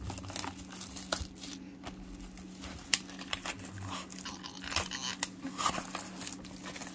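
Clear plastic shrink-wrap being torn and peeled off a cardboard trading-card box, with irregular crinkling and sharp crackles.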